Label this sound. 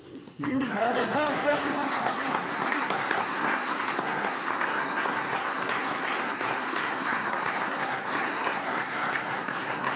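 applause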